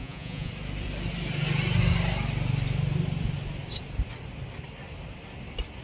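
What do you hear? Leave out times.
Scattered light clicks and taps as the plastic casing and circuit board of an opened set-top box are handled.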